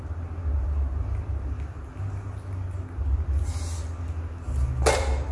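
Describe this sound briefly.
A low, uneven rumble throughout.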